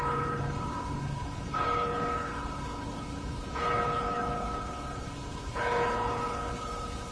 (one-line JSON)
{"title": "lisbon, jardim da estrela - soundcheck, church bells", "date": "2010-07-03 20:00:00", "description": "soundcheck for concert by radio zero, nearby churchbells at 8pm", "latitude": "38.71", "longitude": "-9.16", "altitude": "83", "timezone": "Europe/Lisbon"}